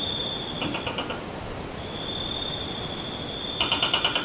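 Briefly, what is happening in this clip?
Night insects calling.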